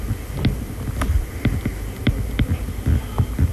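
Handwriting: a pen tip making faint, irregular ticks and taps, about ten of them, as a word is written out.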